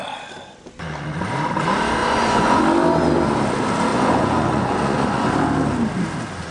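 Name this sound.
outboard motor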